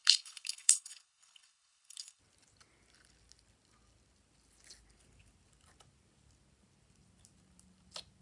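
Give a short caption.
A plastic slime tub being opened, with a few sharp clicks.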